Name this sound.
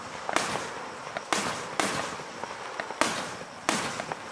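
firework cake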